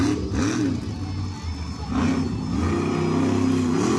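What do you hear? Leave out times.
Monster truck engine revving hard again and again as the truck drives and jumps on a dirt arena, its pitch climbing and falling with each burst of throttle.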